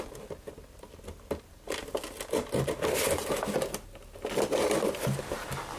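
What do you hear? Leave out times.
Cardboard and plastic action-figure packaging being opened by hand. There are scattered taps and clicks as the box flap is worked open.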